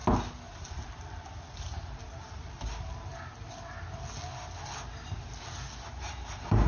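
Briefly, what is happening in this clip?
Pizza dough being worked by hand in a glass mixing bowl: soft rubbing and pressing.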